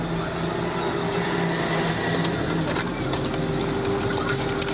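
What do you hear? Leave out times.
Steady mechanical hum of a car idling, heard from inside the cabin.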